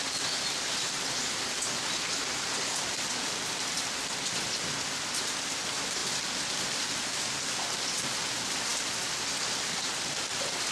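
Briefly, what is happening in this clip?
Steady rain falling on ginkgo tree leaves, with scattered sharper taps of single drops.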